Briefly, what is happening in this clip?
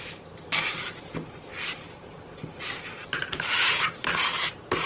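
Plastic squeegee scraping in repeated short strokes over self-adhesive laminate film on a paper sign, smoothing it down onto a cutting mat.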